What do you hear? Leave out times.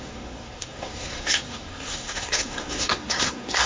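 Scattered clicks, taps and light rattles of small plastic parts and a metal screwdriver as an inline cable switch is unscrewed and taken apart by hand, the screwdriver laid down on the bench.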